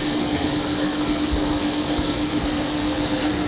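Steady cabin noise of a Boeing 747-400 taxiing: an even rush of engine and air-conditioning noise with one constant hum, and a few brief low thumps, about half a second in and again near the end.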